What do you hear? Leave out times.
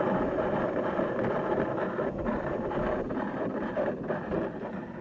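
Battery-electric 7½-inch gauge ride-on locomotive running along the track: steel wheels rolling on the rails with frequent clicks.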